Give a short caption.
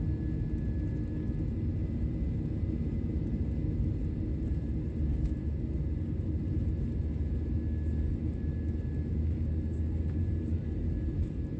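Cabin noise of a jet airliner taxiing: engines running at a steady low setting, with a low rumble and a thin steady whine heard from inside the cabin.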